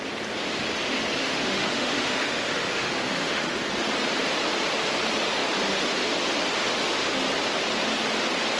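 Shallow river water rushing steadily over a low concrete weir and rocky rapids, getting a little louder in the first second.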